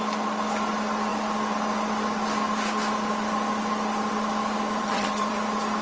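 Steady electrical hum of a MIG welder switched on and idling, ready to weld, with a few faint clicks and taps as the torch is set against the clamped panel.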